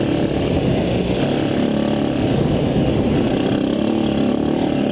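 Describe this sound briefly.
Jaguar ATV's engine running under way in sand, its revs rising and falling with the throttle.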